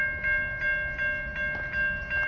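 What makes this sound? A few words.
crossing bell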